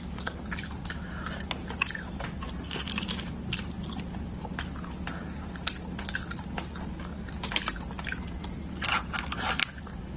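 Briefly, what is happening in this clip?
Close-miked chewing of stir-fried sea snail meat, with wet mouth sounds and scattered sharp clicks of snail shells, over a steady low hum.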